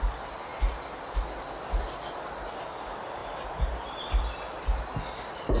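Wooden spoon stirring thick almond-flour batter in a glass bowl: soft dull thuds about twice a second, with one louder knock of the spoon against the bowl near the end. Birds chirp at times.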